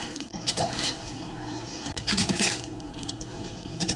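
Brussels sprouts being peeled and cut with a kitchen knife on a wooden cutting board: a few short knocks and rustles, the first one the loudest.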